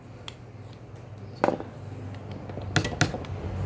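Clicks and knocks of a metal tube and hard plastic toy-gun bolt parts being handled and pulled apart, with a louder knock about one and a half seconds in and two more close together around three seconds in.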